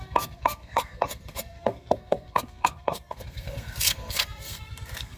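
Wooden pestle pounding dried red chillies and salt in a stone mortar: about a dozen knocks at roughly three a second, each with a brief ring. The pounding stops near three and a half seconds in, and a few softer scrapes follow as a spoon works the crushed chilli in the mortar.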